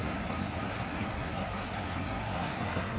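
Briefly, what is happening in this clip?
Diesel semi-truck tractor idling steadily.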